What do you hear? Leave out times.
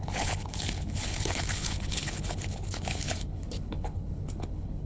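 Plastic courier mailer crinkling and rustling faintly as it is handled.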